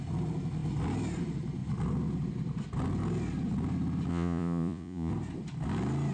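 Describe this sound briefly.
Off-road competition jeep's engine revved in repeated throttle blips under load on a steep rocky climb.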